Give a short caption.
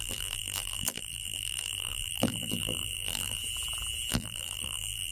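Steady high-pitched drone of night insects over a low rumble, broken by a few sharp knocks and splashes as the gill net and fish are handled at the water.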